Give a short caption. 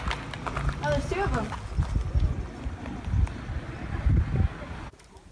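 Footsteps scuffing and crunching on loose rock and gravel on a hiking trail, with wind buffeting the microphone in low gusts.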